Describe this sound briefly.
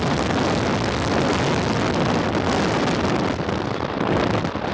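Wind buffeting the microphone over the running engine and road noise of a moving vehicle, loud and steady.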